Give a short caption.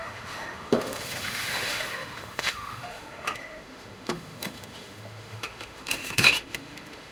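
Poultry calling in the background, with water splashing as raw duck is washed in a metal basin of water. Several sharp knocks and clatter come through.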